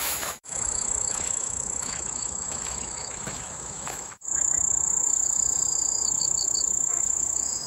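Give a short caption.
Crickets and other insects calling.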